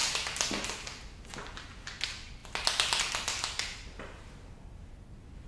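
Quick rattling clicks from a liquid chalk marker being shaken, in two spells: one of about two seconds at the start and a shorter one about two and a half seconds in.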